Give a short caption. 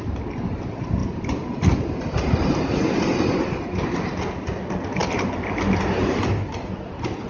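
City street noise heard from a bicycle.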